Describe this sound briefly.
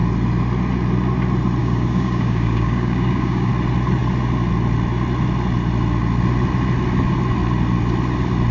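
JCB backhoe loader's diesel engine running under work.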